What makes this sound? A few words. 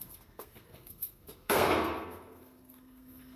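bang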